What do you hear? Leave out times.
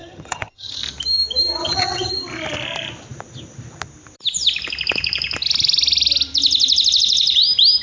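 High-pitched chirping and rapid trills in repeated bird-like phrases.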